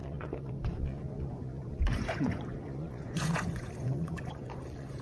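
Hooked trout splashing at the surface beside a boat as it is scooped into a landing net: a burst of splashing about two seconds in and another around three and a half seconds, over a low steady hum.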